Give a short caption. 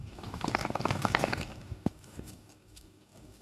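A dog sniffing and snuffling right up at the microphone.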